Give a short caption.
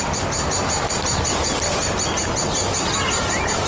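Great spotted woodpecker chicks chirping in the nest: a faint, rapid, evenly repeated high chatter.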